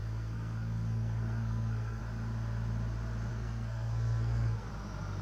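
A steady low motor hum that builds up, holds level, eases off a little about four and a half seconds in, and then cuts off suddenly near the end.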